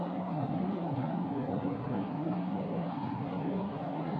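Cooking burner under a large aluminium pot burning with a loud, steady rushing noise.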